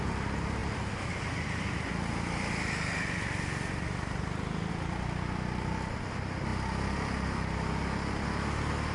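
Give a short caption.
Small petrol go-kart engine running loud and close, its note rising and falling as the kart speeds up and slows through the laps, with a few brief high squeals along the way.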